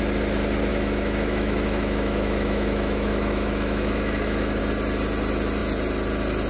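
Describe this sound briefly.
Portable band sawmill's gasoline engine running steadily.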